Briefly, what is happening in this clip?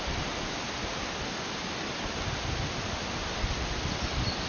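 The Bono tidal bore on the Kampar River breaking as a churning wall of turbulent water, giving a steady rushing sound with uneven low rumbles underneath.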